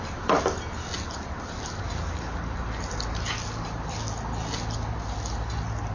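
Food tipped from a bowl onto a plate of rice and mixed by hand: a sharp knock about half a second in, then faint wet squishing and small clicks over a steady low hum.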